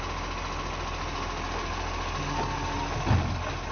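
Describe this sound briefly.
Side-loading garbage truck idling while its automated arm lifts and tips a wheelie bin into the hopper, with a few sharp bangs from the bin and arm.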